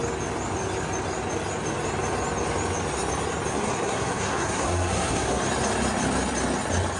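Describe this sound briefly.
LYAN-1850 solidboard laminating machine running: a loud, steady mechanical din of rollers and conveyors.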